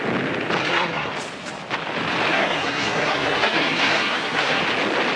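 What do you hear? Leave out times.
Battle soundtrack: a continuous rumble of distant artillery and explosions.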